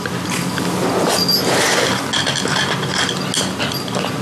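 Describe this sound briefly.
Kitten eating dry kibble from a plastic bowl: clusters of sharp crunches and clicks as the pieces knock against the bowl.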